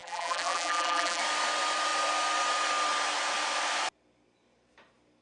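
Handheld hair dryer switched on with a click, its motor whine rising briefly and then running steadily with a loud airy hiss as it blows on stiff plastic tubing to soften it. The sound cuts off suddenly about three and a half seconds in.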